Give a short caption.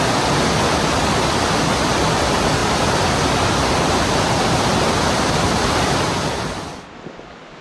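Spray Falls, a 354-foot waterfall, rushing.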